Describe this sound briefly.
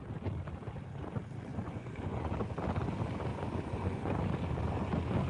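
Wind and road noise on a moving motorcycle's microphone.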